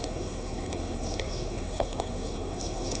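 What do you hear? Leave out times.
Baby brush-tailed porcupine suckling at a feeding-bottle nipple: faint, irregular sharp clicks and smacks, over a steady low hum and a steady high whine.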